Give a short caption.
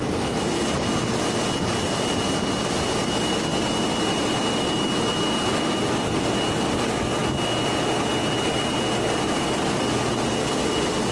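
Loud, steady machinery din of a dual-fuel diesel-electric LNG carrier's engine room: many running machines blend into a constant roar, with a steady high whine and a low hum running through it.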